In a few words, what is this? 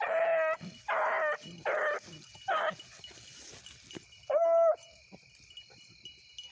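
hound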